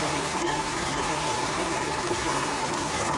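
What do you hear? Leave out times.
Steady hum of automated paper-roll conveying machinery, with a few steady tones.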